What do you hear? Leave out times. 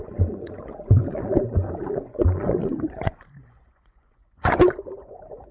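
Lake water splashing and churning around a camera that dips under the surface and comes back up.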